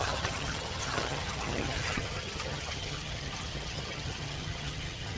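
Steady rushing of water in a concrete irrigation channel, with a few faint knocks and rustles in the first couple of seconds.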